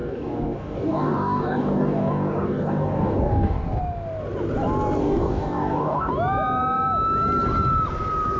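Riders screaming and whooping on a spinning Mondial Turbine thrill ride: a long falling scream, then short yelps and a long held scream toward the end, over a low steady drone.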